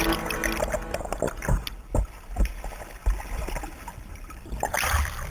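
Muffled underwater gurgling and scattered knocks heard through a submerged action camera's housing as a sea kayak capsizes, with one louder knock about four and a half seconds in.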